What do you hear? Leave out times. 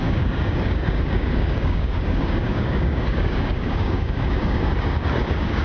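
Freight train cars (covered hoppers, gondolas and tank cars) rolling past at close range: steel wheels running on the rails in a steady, loud rolling noise that is strongest in the low end.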